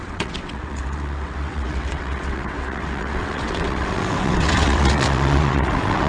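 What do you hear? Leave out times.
Steady road traffic noise in the background, with a few brief crackles as a roll of camouflage cohesive tape is unrolled and handled.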